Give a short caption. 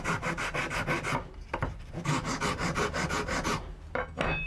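A steel hand file scraping back and forth across a small piece of wood, shaping it into a wedge.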